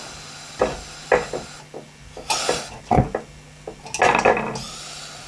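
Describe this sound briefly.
Tilley X-246-B paraffin pressure lantern's burner hissing steadily.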